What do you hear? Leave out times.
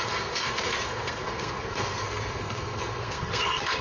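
Tennis rally.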